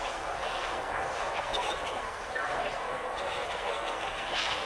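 Steady outdoor background hiss with a few faint, short bird chirps, one falling in pitch about halfway through.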